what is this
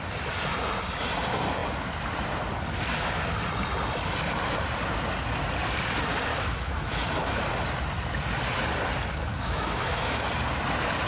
Sound effects > Natural elements and explosions
Ocean Surf on Beach on Martha's Vineyard
Ocean surf hitting one of the beaches on Martha's Vineyard; one of the beaches that served as a filming location for the 1975 film "Jaws".